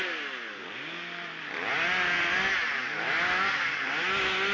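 Gasoline chainsaw running loud, its engine revving up and falling back about every second and a half as the throttle is worked.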